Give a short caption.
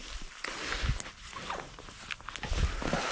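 Footsteps in snow.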